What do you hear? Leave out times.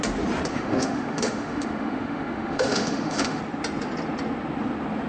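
Scattered light clicks and knocks from a steel tasha drum being handled and turned over, its metal shell and rim knocking under the hands.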